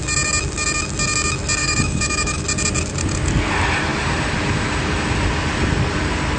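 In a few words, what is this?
laser engraver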